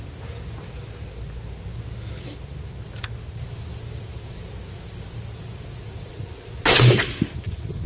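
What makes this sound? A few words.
rifle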